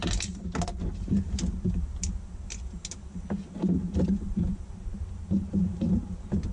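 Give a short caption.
Hands working on hoses and fittings in a personal watercraft's engine bay: a string of sharp clicks, taps and light rattles of small metal and plastic parts, with handling rumble underneath.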